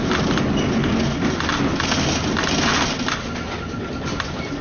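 Cabin running sound of an Isuzu KC-LV380N bus, its V8 diesel engine running under way, with short clicks and rattles throughout. The loudness dips a little about three and a half seconds in.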